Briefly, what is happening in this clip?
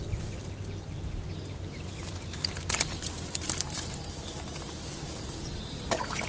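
Hands and bare feet splashing and sloshing in a shallow, muddy ditch while grabbing for catfish.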